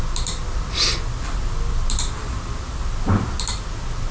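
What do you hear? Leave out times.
Computer mouse clicking.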